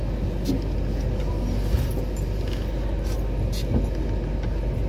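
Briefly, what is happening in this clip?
Train running slowly through a station, heard from inside the coach: a steady low rumble with a few faint clicks.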